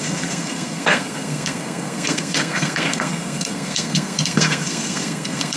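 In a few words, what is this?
aerosol spray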